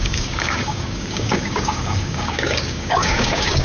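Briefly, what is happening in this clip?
Sea water sloshing and lapping against a boat's hull, with scattered small clicks and knocks.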